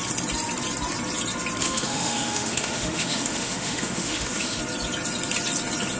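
Hot oil sizzling steadily in a wok around fish-stuffed bell pepper pieces frying filling-side down, with many small pops and crackles through the sizzle.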